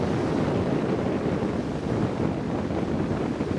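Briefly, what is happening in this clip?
Heavy hurricane surf breaking and washing over the shore, a steady, dense wash of noise, with wind buffeting the microphone.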